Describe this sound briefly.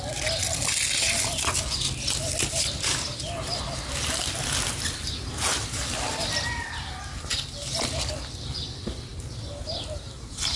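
A horse biting and chewing leaves and small green fruit pulled from a hand-held branch.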